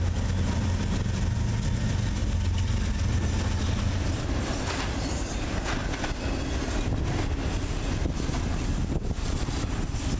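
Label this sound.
freight train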